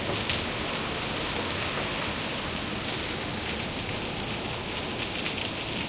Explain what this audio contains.
Medium Rain Ambience edlarez vsnr
Medium Rain ambience _edlarez vsnr
raining, rain, weather, ambience, medium